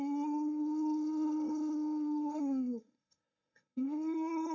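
A cow mooing twice: two long, drawn-out moos, each sliding up at the start, holding a steady pitch, and falling off at the end; the second begins about three and a half seconds in.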